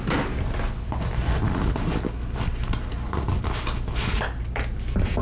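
Small objects being handled by hand: scattered light taps, clicks and rustles, with a louder brief knock about five seconds in.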